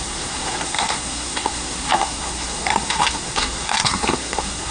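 Light clicks and taps of a View-Master Model D viewer's plastic case being handled while the battery compartment in its base is worked open. About a dozen irregular clicks, the sharpest about two seconds in and a quick cluster around three to four seconds.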